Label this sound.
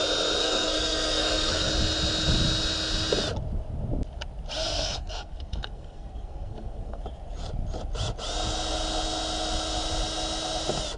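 drill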